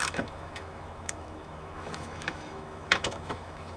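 Sparse small clicks and taps from a hand tool working at the screws of a camper's corner trim: one sharp click at the start, then a handful of faint ones spread out, with a pair about three seconds in.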